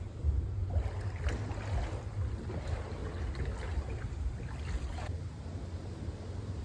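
Floodwater sloshing and splashing in several surges as someone wades through it, over a steady low rumble.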